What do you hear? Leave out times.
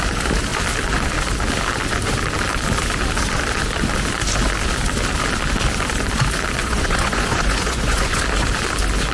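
Steady rain falling on wet paving.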